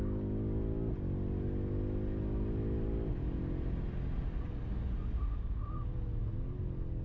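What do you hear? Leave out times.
BMW M5's twin-turbo V8 heard from inside the cabin, pulling up through the revs in several rising runs. Each run is cut off by a sudden drop at a gear change, with the revs sinking in between as the car slows for the corners.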